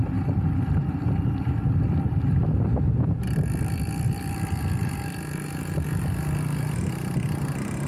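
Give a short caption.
Wind rushing over the camera's microphone and tyre noise from a bicycle riding along a paved road: a steady, low buffeting.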